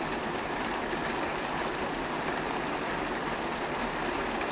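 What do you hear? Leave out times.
Steady rain falling: an even, dense hiss with faint scattered drop ticks.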